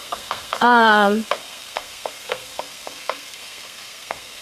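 Meat sizzling in a frying pan, with scattered light clicks of a utensil stirring it. About a second in, a person's voice sounds one short, wavering note.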